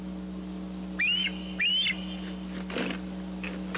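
Juvenile bald eagle giving two short whistled calls, each rising then falling, followed by two brief rustling bursts as it takes off from the nest. A steady low electrical hum lies underneath.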